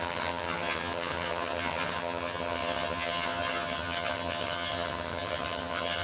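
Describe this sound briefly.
John Deere 9620RX quad-track tractor's diesel engine running under load as it pulls a Vaderstad TopDown disc cultivator through the soil.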